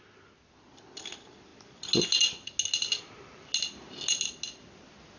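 Small steel ball bearings rolling and clicking against each other and the clear plastic walls of a 1993 Chadwick Miller ball-bearing dexterity cube as it is tilted by hand. The clicks come in short clusters, loudest about two seconds in, with a last single click near the end.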